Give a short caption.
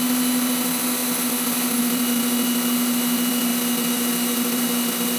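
Waldown tool post grinder running on a lathe, its wheel internally grinding a collet chuck's bore under coolant while the lathe turns the work: a steady hum with several high whining tones.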